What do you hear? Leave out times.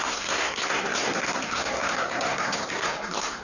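Applause: many hands clapping irregularly.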